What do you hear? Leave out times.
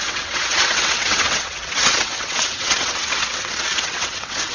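Honeycomb kraft packing paper and white tissue paper crinkling and rustling as they are unwrapped by hand, a continuous dense run of crackles.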